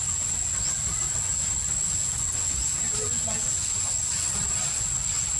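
Outdoor ambience: a steady high-pitched insect drone over a low wind rumble on the microphone, with a few faint chirps.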